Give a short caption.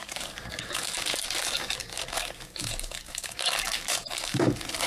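Foil wrapper of a baseball card pack being torn open and crumpled by gloved hands, in repeated bursts of crinkling.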